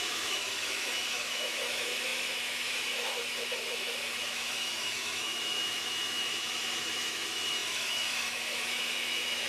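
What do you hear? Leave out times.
Countertop blender motor running at a steady speed with a constant whine, blending cilantro leaves and stems with water and oil into a paste.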